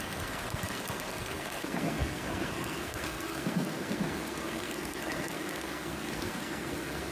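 Steady soft hiss of heavy wet snow falling, with a few faint short knocks.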